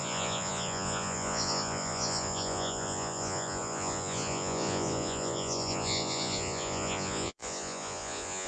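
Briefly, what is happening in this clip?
Steady high-pitched chorus of insects.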